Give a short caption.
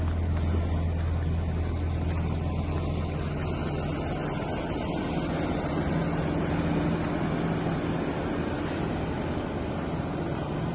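2017 Volvo P6870C asphalt paver's diesel engine idling steadily.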